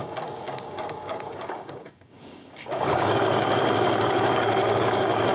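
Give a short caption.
Baby Lock domestic sewing machine stitching a seam through quilting-cotton strips.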